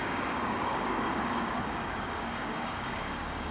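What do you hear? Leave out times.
Steady hiss of road traffic.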